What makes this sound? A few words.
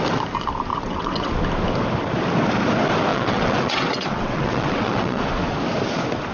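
wind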